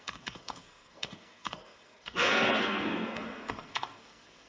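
Typing on a computer keyboard: a string of separate key clicks, with a louder hiss of noise lasting nearly two seconds midway.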